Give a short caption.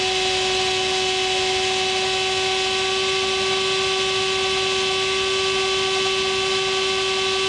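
Brushless drone motor spinning a propeller fitted with a 3D-printed guard ring, held at part throttle, about 50%.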